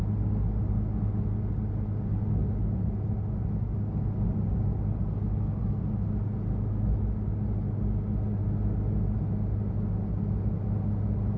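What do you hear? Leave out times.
1997 Reliant Robin's small four-cylinder engine droning at a steady pitch while cruising at motorway speed, heard from inside the cabin along with road and wind noise.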